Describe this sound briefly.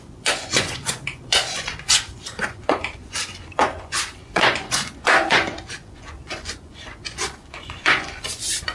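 A Challenge Strada tubeless tire being levered and pushed onto a carbon-fibre rim with a Pedro's plastic tire lever: a run of irregular sharp clicks and snaps as the bead and lever hit the rim, with short stretches of rubber rubbing.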